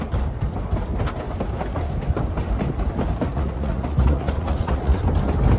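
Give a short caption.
East Broad Top No. 16, a narrow-gauge 2-8-2 steam locomotive, heard from the train behind it. The wheels rumble and clatter on the rails.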